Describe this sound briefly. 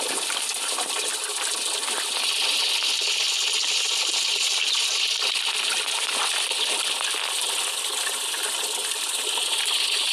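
A thin stream of water trickling and splashing steadily into a garden pond, with a bright tinkling patter.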